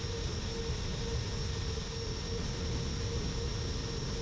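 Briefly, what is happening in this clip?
Electric ducted fan of an RC boat running flat out with a steady high whine.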